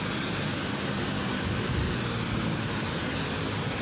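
Busy road traffic: motorcycles and cars passing, a steady mix of engine and tyre noise.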